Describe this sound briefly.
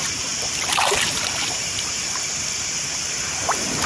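Water splashing and dripping as a cast net is hauled in through shallow water and lifted out, in three short bursts.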